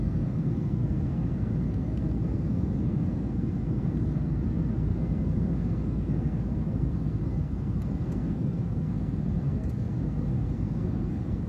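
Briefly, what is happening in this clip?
Steady cabin rumble of an Airbus A321 airliner in descent, engine and airflow noise heard from inside the cabin by the window.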